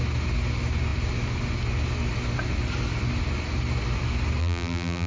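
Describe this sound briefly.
Steady low rumble, with a few faint clicks as the ignition coil pack and its plug wires are handled in the engine bay.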